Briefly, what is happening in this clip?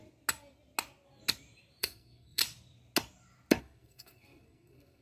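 A heavy butcher's cleaver chopping through mutton ribs on a wooden log block.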